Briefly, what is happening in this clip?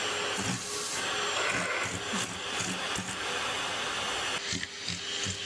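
Vacuum cleaner running steadily with its hose nozzle held against a cat's fur, a constant suction noise with a hum, broken by frequent short scuffs and knocks as the nozzle moves over the fur.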